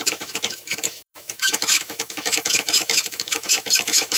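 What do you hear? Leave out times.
4 mm hand tap cutting a thread into a brass bar: a faint, rapid run of small clicks and scrapes as the tap is turned.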